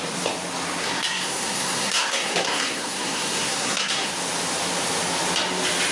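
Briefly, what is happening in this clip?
A long metal ladle scraping and knocking against a wide kadai as mutton pieces are stirred and fried, with a steady sizzle from the frying underneath.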